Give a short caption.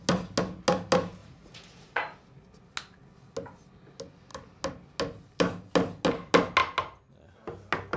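Claw hammers tapping floating tenons and a red oak face strip into place along a plywood edge.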